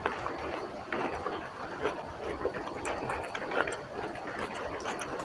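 A person chewing a mouthful of rice and raw coriander leaves, with many small wet clicks and smacks close to a clip-on microphone, and fingers picking at food between bites.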